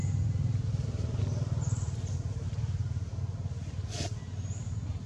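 A steady low engine hum, with a few faint, thin high chirps over it and a single sharp click about four seconds in.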